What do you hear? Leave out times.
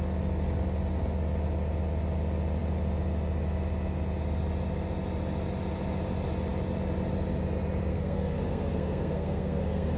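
Light single-engine propeller aircraft's piston engine and propeller running at takeoff power, heard from inside the cockpit: a loud, steady drone through the takeoff roll and lift-off.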